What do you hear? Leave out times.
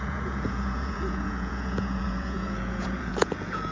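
Caterpillar 262B skid steer's engine running.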